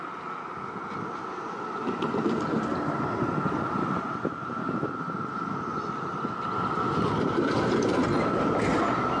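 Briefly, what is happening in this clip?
Chorus of periodical (17-year) cicadas as a steady, loud drone over the rumble and knocks of nearby vehicles.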